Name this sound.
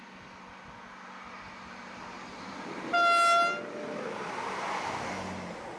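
train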